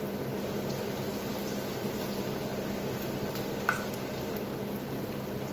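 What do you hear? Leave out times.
Akara bean fritters frying in hot oil in a pan, a steady sizzle.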